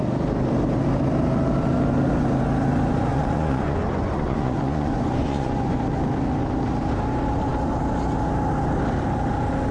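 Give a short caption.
Go-kart engine running under way, heard from on board, its pitch rising and falling repeatedly as the kart speeds up and slows.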